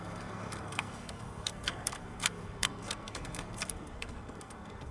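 Boat's outboard motor running with a steady low hum, under a string of sharp, irregular clicks and knocks about one to four seconds in as a landing net holding a small king salmon is swung aboard.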